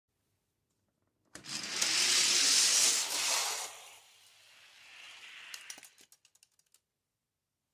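Two Hot Wheels die-cast cars running on orange plastic track: a sudden loud rattle of small wheels on the track begins about one and a half seconds in, fades to a quieter run, and ends in a string of quick clicks as the cars come to rest at the finish gate.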